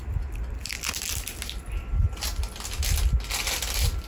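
Rustling and crinkling of packaging being handled, in several short bursts starting about a second in.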